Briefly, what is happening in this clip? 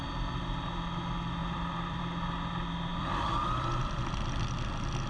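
Engine and propeller of a RANS S-7S light aircraft heard from inside the cockpit, running steadily.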